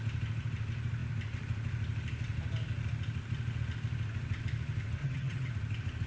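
Vehicle engine idling with a steady low rumble while it waits at a drive-thru window.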